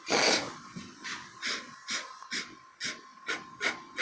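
A person sniffing in quick short breaths, about two to three sniffs a second, the first one loudest.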